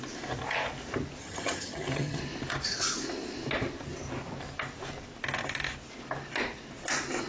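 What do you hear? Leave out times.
Scattered light clicks and rubbing from hands handling the plastic hull and small parts of a 1/16-scale RC tank, about a dozen small knocks spread irregularly through.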